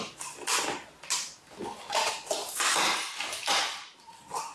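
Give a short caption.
Box cutter slitting packing tape on a cardboard box and the flaps being pulled open.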